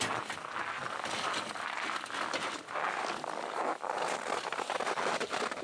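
Irregular scraping and crunching with many sharp clicks, from hands rummaging through snow-covered, burnt debris inside a burnt-out car shell.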